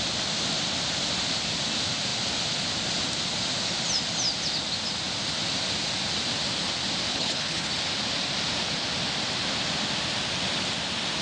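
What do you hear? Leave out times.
Steady, loud rush of whitewater as the flooded Harpeth River pours out of the Pattison Forge tunnel, a flume cut through the rock, and churns over rapids.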